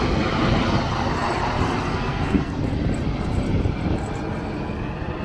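Helicopter flying past overhead, a steady engine and rotor noise that slowly fades as it moves off into the distance.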